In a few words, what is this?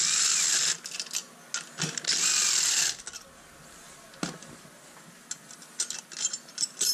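power drill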